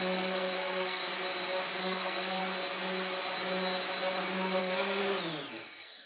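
Handheld electric random orbital sander running steadily, buffing a plastic tail panel, with a low hum and a high whine. About five seconds in it is switched off and its pitch falls as it spins down to a stop.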